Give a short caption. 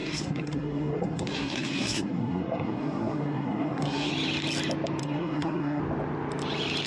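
Spinning reel being cranked to retrieve fishing line against a weight.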